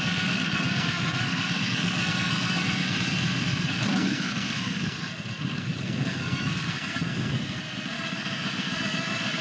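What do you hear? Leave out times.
T-bucket hot rod's V8 engine running through open chrome headers, idling steadily with a few short throttle blips that raise and drop its pitch.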